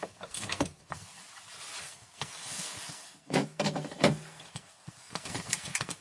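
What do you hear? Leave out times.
Sleeping bag and jacket fabric rustling and swishing in irregular bursts as a person shifts in bed and reaches up, with a few soft knocks and sharp clicks.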